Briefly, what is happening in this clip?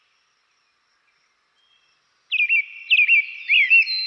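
American robin and vesper sparrow singing.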